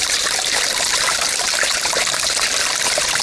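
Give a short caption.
A small, shallow forest brook trickling and splashing over stones and leaf litter, a dense patter of tiny droplet splashes.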